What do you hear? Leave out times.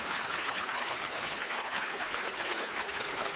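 A theatre audience applauding steadily, the even clatter of many hands.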